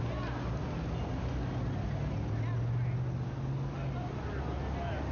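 A steady low motor drone, with faint voices over it.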